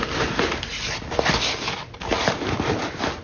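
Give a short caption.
Rustling and shuffling of a soft fabric carrying case being handled and shifted on a stone countertop, with scattered light knocks from the portable tire inflator inside it.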